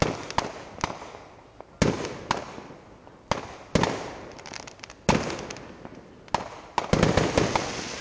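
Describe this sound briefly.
Aerial fireworks shells bursting one after another in sharp bangs that echo away.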